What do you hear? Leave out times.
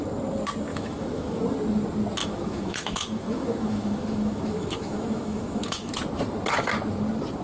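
Optical fibre cleaver (Fujikura CT-06) being worked to cleave bare fibre.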